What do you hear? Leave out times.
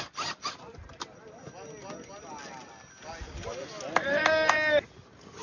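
Indistinct voices of onlookers talking in the background.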